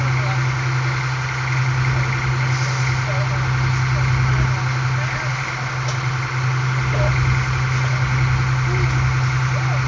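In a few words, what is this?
diesel locomotive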